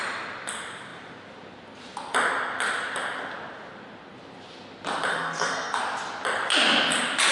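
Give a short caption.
Table tennis ball being hit back and forth with paddles and bouncing on the table in two short rallies: quick runs of sharp, ringing clicks.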